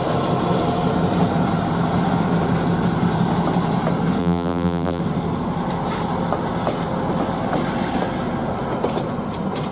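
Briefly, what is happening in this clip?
Commuter train of bilevel passenger cars rolling past at close range, wheels rumbling and clicking over the rails.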